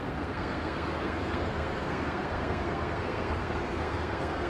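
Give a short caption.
Steady traffic-like rumble.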